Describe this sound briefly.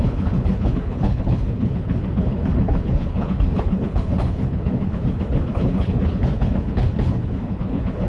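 Passenger coach of a steam-hauled train running at speed, its wheels clattering over the rail joints over a steady low rumble, heard at an open coach window.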